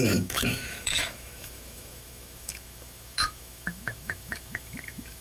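A soju bottle's screw cap is twisted open with a short crackle. A bit later the green glass bottle clinks against a shot glass once, and soju glugs from the bottle neck into the glass in a quick run of about ten gurgles lasting a second and a half.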